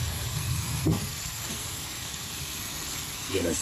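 Steady sizzling hiss of raw ribeye steak searing on a hot charcoal grill grate over white-hot coals, with a short spoken word about a second in and another near the end.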